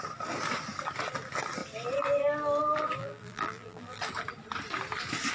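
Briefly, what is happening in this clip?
Indistinct voices of people talking in short spells, with scattered knocks and rustles from potted fruit plants in grow bags being handled and loaded.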